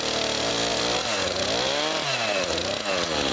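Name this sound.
chainsaw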